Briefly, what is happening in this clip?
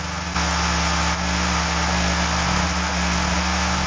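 Small petrol engine of a log splitter running steadily throughout.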